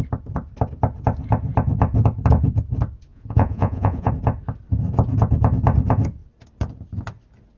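Small hand file rasping on the metal contacts of a fuel-tank level sender in quick strokes, about five a second, in three runs with short pauses, then a few light clicks near the end. The contacts are being filed to clear suspected corrosion because the gauge reads nothing.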